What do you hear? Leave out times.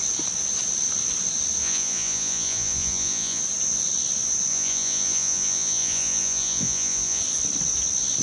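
Steady high-pitched trilling of night insects such as crickets.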